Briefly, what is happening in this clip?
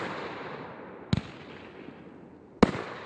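Pyro Demon Fireworks 'Witching Hour' 500-gram firework cake firing.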